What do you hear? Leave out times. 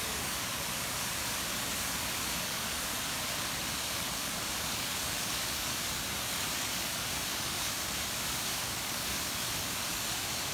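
Athabasca Falls: a large waterfall pouring through a rock gorge, its white water rushing in a loud, steady, unbroken noise.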